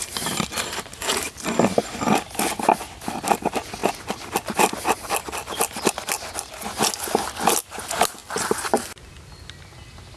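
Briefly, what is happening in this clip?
Axe blade hewing a split wooden plank.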